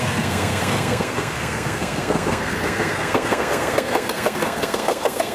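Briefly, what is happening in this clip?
JR KiHa 110-series diesel railcar pulling away and passing close by. Its diesel engine hum is heard first.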